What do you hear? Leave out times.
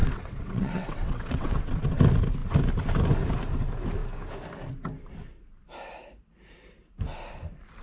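Wind rumbling on the microphone with thunks of the mountain bike jolting over the trail.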